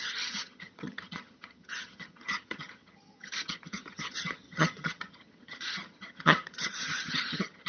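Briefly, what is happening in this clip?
Pembroke Welsh Corgi puppy panting and huffing while it dances around a toy, with scattered short clicks and scuffles.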